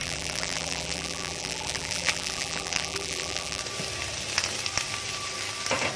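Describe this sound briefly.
Chopped onions sizzling in hot oil in a pan, a steady hiss.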